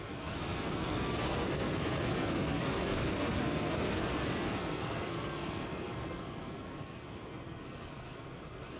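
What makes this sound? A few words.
ocean waves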